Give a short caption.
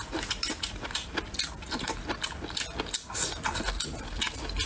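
Close-up eating of braised pork trotters: dense, quick, wet chewing and lip-smacking clicks as the soft, sticky trotter skin is bitten and chewed.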